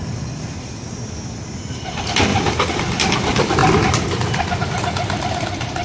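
Pakistani high flyer pigeons feeding, with faint low cooing. About two seconds in comes a run of sharp taps, their beaks pecking grain off the paving slabs.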